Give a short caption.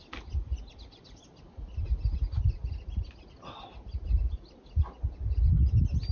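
Small birds chirping.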